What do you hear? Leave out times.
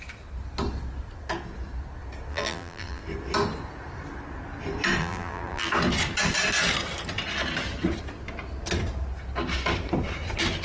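Light clicks and knocks of steel parts handled on a belt grinder's work rest.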